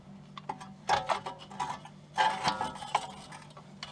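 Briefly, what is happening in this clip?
MIG welder laying short, crackling bursts of weld, stitch-welding upside down at a low setting to fill a hole in a steel wing lip.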